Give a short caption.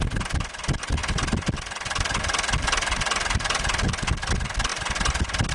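Ford 5000 tractor's four-cylinder diesel engine running steadily at idle.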